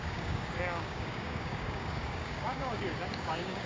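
Wind noise on the microphone, a steady rush, with faint voices about a second in and again near the end.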